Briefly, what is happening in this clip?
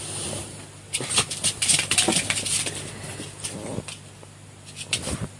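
A small Chihuahua's claws scratching and skittering on a mat and a hard floor as it plays, in bursts of quick scratches.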